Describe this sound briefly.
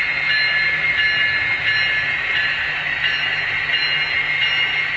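Model train running on a layout's track: a steady mechanical hum with high, constant tones.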